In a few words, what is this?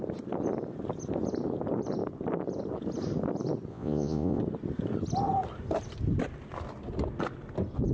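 footsteps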